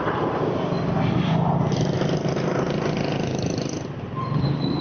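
Motorbike engines and street traffic with a rapid mechanical rattle, and a burst of hiss about two seconds in that lasts about two seconds. A faint thin tone comes in near the end.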